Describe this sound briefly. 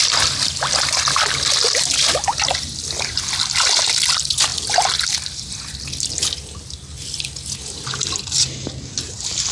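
Shallow muddy ditch water sloshing and trickling as a bamboo-framed scoop net is worked and lifted, with water dripping and draining back through the mesh.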